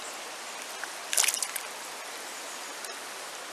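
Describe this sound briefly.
Shallow river water running over stones.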